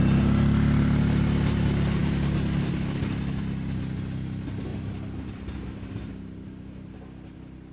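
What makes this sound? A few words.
ATV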